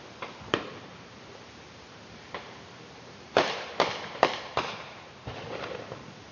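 Fireworks going off out of sight: scattered sharp bangs, each with a short echo. There is a loud one about half a second in, then a run of four loud bangs about three and a half seconds in, with softer pops between.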